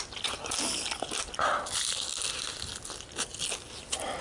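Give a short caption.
Close-miked eating: repeated crunching bites into crispy Honey Combo fried chicken and chewing of tteokbokki, in irregular crunches.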